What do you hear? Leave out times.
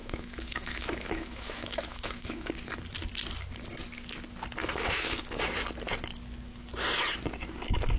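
Close-up chewing and crunching of a bite of rotisserie chicken topped with crisped cheese and Frank's hot sauce, with many small crackles and clicks.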